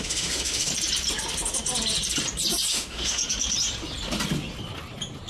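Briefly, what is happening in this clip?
Caged birds fluttering and flapping their wings in uneven bursts, mixed with many short, high chirps.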